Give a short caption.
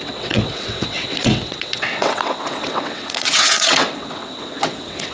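Old window seal being pried and pulled out of a motorhome's window channel: irregular clicks and snaps.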